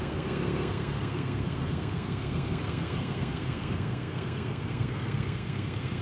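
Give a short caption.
Steady traffic noise heard while riding a motorbike: a low engine hum under a constant rushing road noise, with the motorbikes and cars around it.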